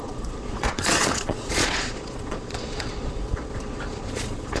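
A person eating close to the microphone: a sharp crisp bite about a second in, then chewing and mouth noises with a few small clicks.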